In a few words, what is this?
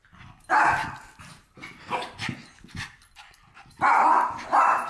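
dog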